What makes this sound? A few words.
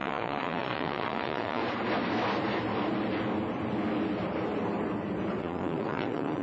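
jet aircraft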